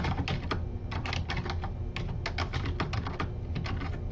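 Typing on a computer keyboard: quick, irregular runs of keystrokes that pause briefly near the end, over a steady low hum.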